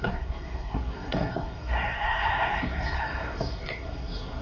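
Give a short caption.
Roosters crowing.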